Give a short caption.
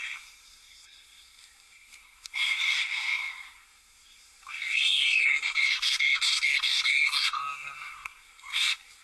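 Black stork giving hoarse, hissing calls in rough bursts at the nest, an alarm at a suspected bird of prey.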